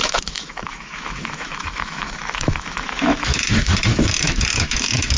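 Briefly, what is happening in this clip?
Propain Tyee mountain bike's drivetrain turned by hand: rapid ratcheting clicks of the rear freehub with the chain running over the cassette and derailleur.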